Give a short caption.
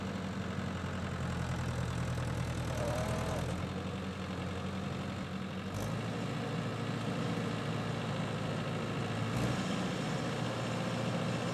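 Swaraj tractor's diesel engine running steadily at low revs. Its note changes abruptly several times.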